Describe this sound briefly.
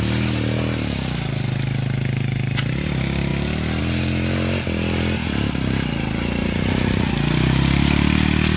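Small youth ATV engine revving up and down over and over as it turns circles in the mud.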